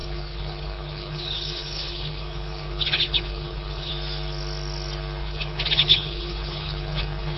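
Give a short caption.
Steady electrical hum from the wildlife camera's open microphone, slowly getting louder.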